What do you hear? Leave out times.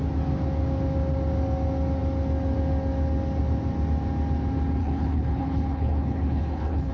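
Steady low machinery drone with a constant hum of several pitched tones above it, unchanging throughout.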